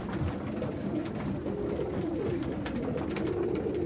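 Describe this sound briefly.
A loft full of domestic pigeons (Pakistani high flyers) cooing together, a dense, continuous overlapping chorus of low coos, with scattered sharp clicks throughout.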